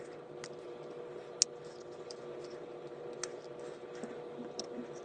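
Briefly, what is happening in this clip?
Plastic shell of a DJI FPV remote controller being handled and pressed together, giving a few sharp isolated clicks and taps as the housing halves fit, over a faint steady hum.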